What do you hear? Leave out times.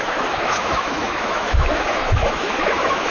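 Shallow river running over rocks and riffles, a steady rushing hiss.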